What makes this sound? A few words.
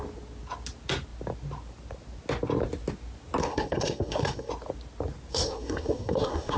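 camera mount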